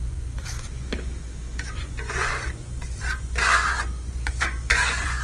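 Steel trowel spreading Venetian plaster on a wall for a second coat: a few light clicks, then about three long rasping strokes in the second half.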